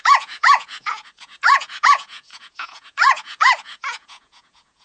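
Short squeaky chirps in three pairs, each chirp rising then falling in pitch, with faint clicks between them.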